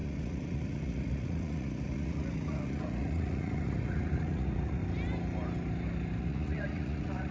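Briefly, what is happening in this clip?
A small engine running steadily at constant speed, an even low drone with a steady hum.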